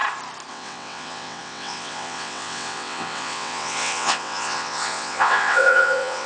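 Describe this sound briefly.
Electric 1/10-scale 4WD RC cars racing on a dirt track: a thin motor whine over a steady noisy background.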